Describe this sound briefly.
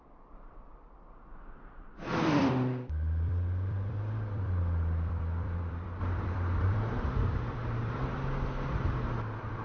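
Alfa Romeo MiTo Quadrifoglio Verde's 1.4 MultiAir turbo four-cylinder engine and exhaust under acceleration, its note rising and dropping with the gear changes.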